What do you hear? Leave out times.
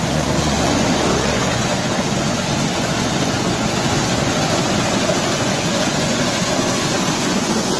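Gas-engine walk-behind surface grinder running on a bridge deck: a steady, loud mix of engine and grinding noise.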